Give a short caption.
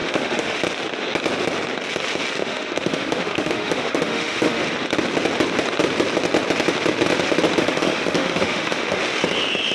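A dense, unbroken barrage of aerial fireworks: rapid crackling and popping bursts overlapping one another without a pause.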